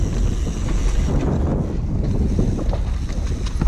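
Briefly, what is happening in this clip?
Mountain bike descending a dry dirt trail at speed: wind buffeting the microphone and tyres rolling over dirt and rocks, with frequent clicks and rattles from the bike.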